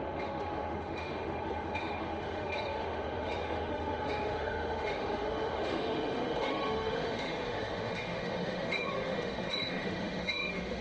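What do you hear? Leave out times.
Diesel locomotive running, a steady set of engine tones growing gradually louder.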